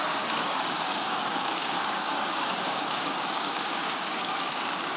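Large audience in a hall applauding steadily.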